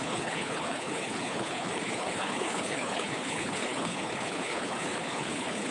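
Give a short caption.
Shallow rocky river flowing over and around boulders: a steady, even rush of water.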